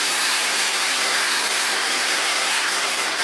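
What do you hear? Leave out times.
A long string of firecrackers, a 20,000-cracker series, going off without a break: a dense, continuous rattle of bangs, very loud throughout.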